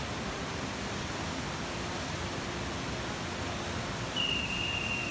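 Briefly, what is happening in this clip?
Steady rushing of water pumped as a thin sheet up an artificial standing-wave surf ride.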